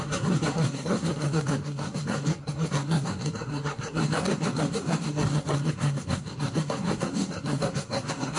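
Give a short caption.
Hand rasp filing the corners off a roughly cut briar wood pipe block clamped in a vise: a continuous run of rough rasping strokes on the wood.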